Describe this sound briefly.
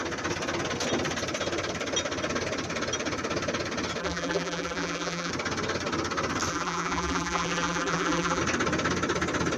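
Farm tractor's diesel engine running steadily at low speed, close by, with a fast even beat.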